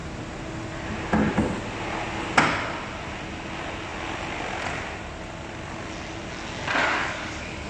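Steady room hum with scattered handling knocks and clatter: a couple of knocks about one and a half seconds in, one sharp clack a second later, and a brief scraping rush about seven seconds in.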